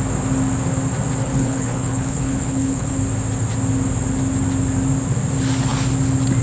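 Steady high-pitched chorus of crickets trilling, with a steady low hum beneath it.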